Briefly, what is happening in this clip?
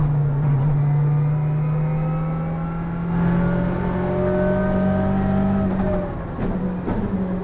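Škoda Octavia WRC rally car's turbocharged four-cylinder engine heard from inside the cabin under hard driving, repeatedly revving up in rising sweeps and dropping back at each gear change, over a steady low drone.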